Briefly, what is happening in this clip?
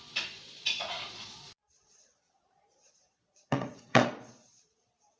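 Egg omelette frying in a steel pan.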